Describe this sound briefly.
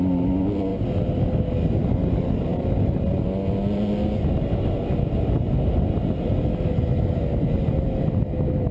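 Dirt bike engine heard close from the rider's helmet, its pitch climbing several times as it revs up and running steadier in between.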